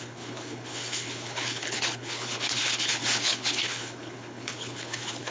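Paper rustling and sliding as the tags and pages of a handmade junk journal are handled and turned, with a cluster of sharper crackles about three to four seconds in.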